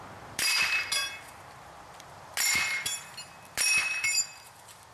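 .22 LR bullets striking small steel silhouette plates, each hit a sharp metallic clang that rings on at a few high pitches, followed by a lighter clatter as the plate falls. Three hits come a second or two apart, and a fourth starts at the very end.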